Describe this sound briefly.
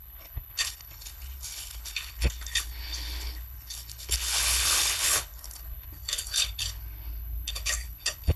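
Plastic wrapping rustling as a small ceramic-coated titanium frying pan is pulled out of it and handled, with scattered light clicks and clinks from the pan and its wire handle.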